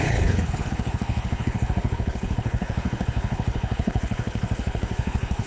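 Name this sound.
motorcycle engine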